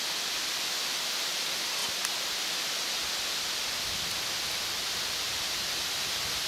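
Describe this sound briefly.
Steady even hiss of quiet outdoor background noise.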